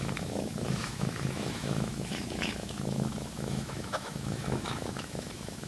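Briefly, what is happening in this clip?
A cat purring steadily while crunching dry kibble, with many small sharp crunches scattered over the faint, pulsing purr.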